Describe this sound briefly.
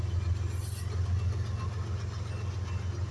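Amtrak California Zephyr passenger train pulling away: a steady low rumble from the train.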